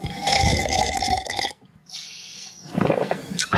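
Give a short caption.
Close-miked sips and swallows of tea from a mug, repeated in a string of separate drinking sounds.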